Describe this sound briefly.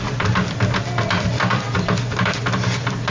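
Screwdriver driving screws that fasten a TV's power board into its metal chassis: a run of irregular small clicks and scrapes, the first one the loudest, over a steady low hum.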